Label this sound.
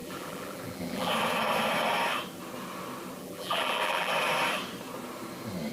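snoring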